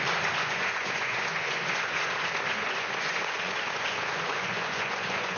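Audience applauding steadily, a dense continuous clapping.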